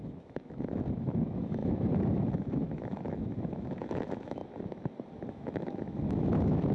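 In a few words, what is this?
wind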